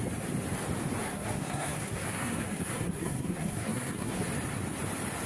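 Rough storm surf breaking and washing on the shore of the Black Sea, with wind buffeting the microphone in a steady rush.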